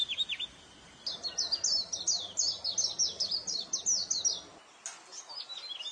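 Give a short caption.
A rapid succession of different birds' songs and calls: chirps, trills and whistled phrases.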